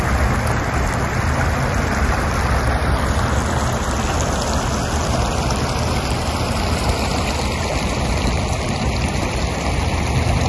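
Steady rushing of floodwater flowing across a flooded street, with a low rumble underneath.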